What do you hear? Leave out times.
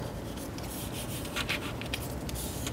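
Fingers rubbing over a protective screen overlay, pressing it back down flat onto a monitor's screen: a faint, soft scratchy rubbing made of many small quick strokes.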